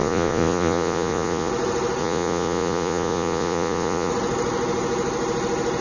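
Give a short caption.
Richpeace two-head CNC leather sewing machine running steadily, its needles stitching at high speed with an even tone.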